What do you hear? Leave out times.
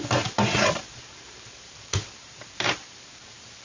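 LEGO Technic plastic parts clicking and knocking as they are handled and set down on a wooden tabletop: a string of separate sharp clicks.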